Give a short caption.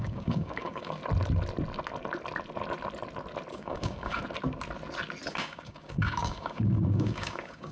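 Silicone spoon stirring and scooping crab and vegetables in coconut-milk broth in a stainless steel pot: sloshing liquid with scattered clicks and a few soft low knocks.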